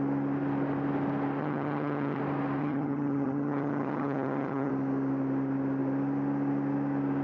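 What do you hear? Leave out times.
Sea-Doo personal watercraft engine running at a steady cruising pitch under way, with the hiss of water along the hull.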